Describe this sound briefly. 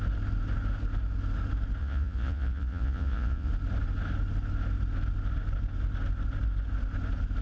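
Cruiser motorcycle running steadily at road speed, its engine drone mixed with wind rush on the bike-mounted camera.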